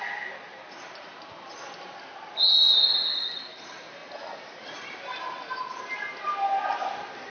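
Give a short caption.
Athletic shoes squeaking on wrestling mats in a large gym hall: several short, high-pitched squeaks at irregular intervals, over faint voices.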